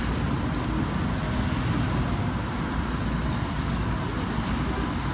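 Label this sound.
ambient noise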